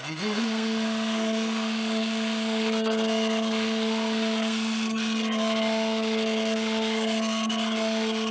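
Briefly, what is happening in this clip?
RUPES electric polisher starting up at a low speed.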